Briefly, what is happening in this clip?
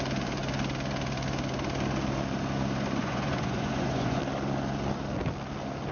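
Écureuil light helicopter running on the ground, with a steady turbine whine and rotor hum.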